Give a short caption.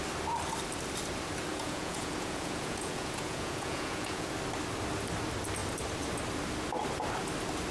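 Dog licking out a clear plastic yogurt parfait cup on carpet.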